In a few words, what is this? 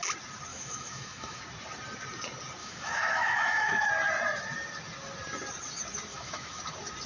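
rooster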